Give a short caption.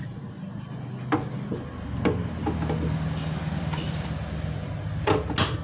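Hands fitting a roll of printed plastic sealing film onto a cup sealer's film holder: light knocks and rustling against the machine's frame and rods.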